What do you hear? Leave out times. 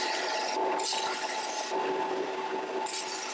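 Bench belt sander switched on and running, its motor hum steady under a coarse grinding as the ends of a wooden slingshot fork are pressed onto the belt.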